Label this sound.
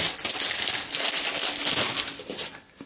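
packaging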